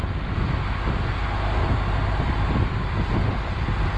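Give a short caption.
Case IH 2588 combine's diesel engine running steadily, with wind buffeting the microphone.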